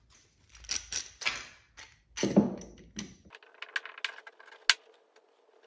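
Wood and metal handling on a workbench: a pine board knocked down onto the bench top, the loudest about two and a half seconds in, then a steel bar clamp clinking and clicking as it is fitted and tightened against the board.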